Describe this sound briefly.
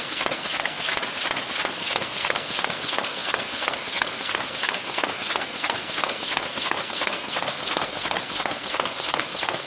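Signature FG folder-gluer running cardboard six-bottle carrier blanks through.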